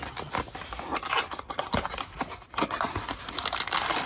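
Hands opening a small cardboard blind box: the flaps and paper insert rustle and scrape, with irregular small clicks and taps of cardboard being handled.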